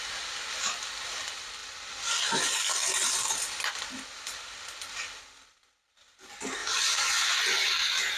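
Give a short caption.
Chopped cabbage, carrot and spring onion sizzling in hot oil in a granite-coated wok while a wooden spatula stirs and scrapes them, louder in two stretches.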